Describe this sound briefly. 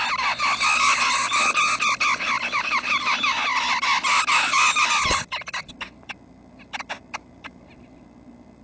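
Red-breasted nuthatch nestlings begging in a loud, dense, rapid chorus as an adult comes in to feed them.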